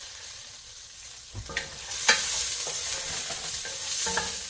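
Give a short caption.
Diced tofu and red onion sizzling as they brown in a pot, stirred with a wooden spoon that scrapes and clicks against the pot.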